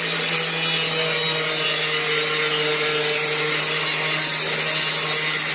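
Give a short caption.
Handheld angle grinder running and grinding the steel of a machete blade to clean up its surface.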